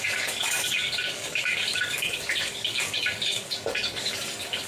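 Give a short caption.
Battered enoki mushrooms deep-frying in oil in a stainless steel wok: a steady crackling sizzle full of small pops, with a few sharper clicks along the way.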